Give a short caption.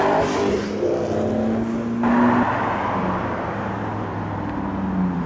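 Car engines accelerating and driving past on a street, with engine notes rising and falling as they rev, over steady road noise.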